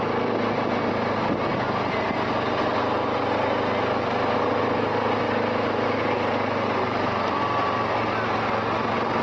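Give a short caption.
Arctic Cat 700 TRV ATV's single-cylinder engine running steadily as the quad is ridden at low speed.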